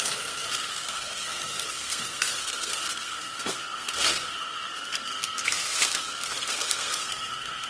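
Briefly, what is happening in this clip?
Steady insect chorus holding two even tones, with scattered sharp clicks and snaps over it.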